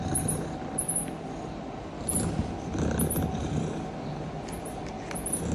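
Domestic cat purring, the rumble swelling and easing every second or so, with short very high chirps now and then over it.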